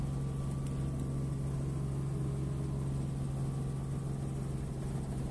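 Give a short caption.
Engine and rotor of a small open-cockpit rotorcraft running steadily at high power during its take-off roll, heard from on board as a loud, unchanging drone.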